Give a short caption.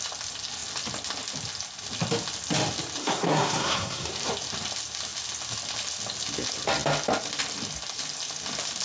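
Smoked haddock fillet frying in olive oil with garlic, chilli and parsley: a steady sizzle from the pan, with occasional clatters and knocks of kitchen utensils and crockery.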